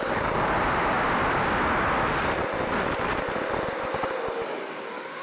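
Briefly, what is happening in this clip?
MJX Bugs 3 quadcopter's brushless motors and propellers whining in flight, their pitch rising and falling with the throttle.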